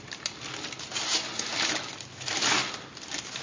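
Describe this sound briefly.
Paper euro banknotes rustling and crinkling as gloved hands shuffle and gather them in a pile, in irregular rustles and crackles, some louder than others.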